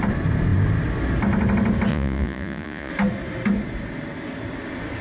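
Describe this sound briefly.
Heavy excavator diesel engine running under load, with several short bursts of rapid metallic clattering.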